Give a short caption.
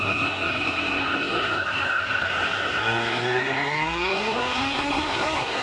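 Toyota GR Supra's turbocharged engine with a turbo-back exhaust, running on a chassis dyno together with the rollers.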